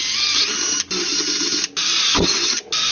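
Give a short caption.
Cordless drill boring into a steel plate held in a vise, its motor whining and the bit chattering in the metal. It runs in bursts, stopping and restarting several times, with the motor speed rising and falling.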